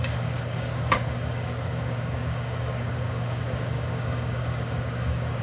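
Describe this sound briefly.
Wooden spatulas stirring and tossing small dried anchovies in a nonstick pan, with irregular light clicks and taps of wood on the pan and the dry fish rustling, over a steady low hum.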